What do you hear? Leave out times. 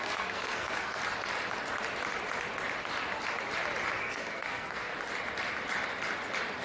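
Audience applauding, with many sharp individual claps over a steady hubbub.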